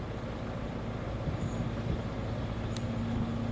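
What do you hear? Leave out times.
Diesel locomotive of the HŽ 2062 series (an EMD-built diesel-electric) approaching with a freight train, its engine droning steadily and growing louder as it nears.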